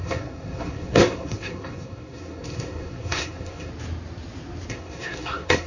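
Taekwondo kicks slapping handheld kick paddles: three sharp smacks, the first about half a second in and the loudest, the others about two seconds apart.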